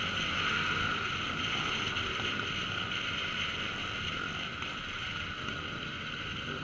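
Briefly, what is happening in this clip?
Dirt bike engine running and revving as it rides in a pack of motorcycles, heard from the rider's helmet with steady wind and road noise.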